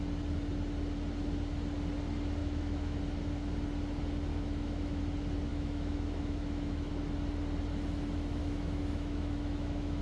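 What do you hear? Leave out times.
2008 New Flyer C40LFR transit bus heard from inside the passenger cabin: a steady engine and drivetrain drone with a constant hum, unchanging in pitch and level.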